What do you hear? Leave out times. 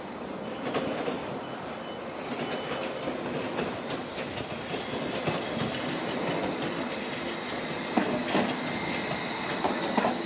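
A London Underground S7 Stock District line train rolling slowly over pointwork, its wheels clicking over the rail joints and crossings, with a steady whine over the rolling noise.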